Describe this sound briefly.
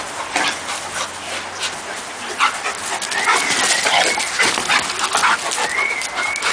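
Two Central Asian Shepherd dogs tussling, a long-coated male and a short-coated female.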